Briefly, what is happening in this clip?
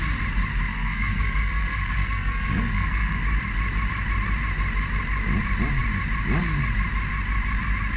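A crowd of motorcycles idling together, with one close by running steadily under the rest.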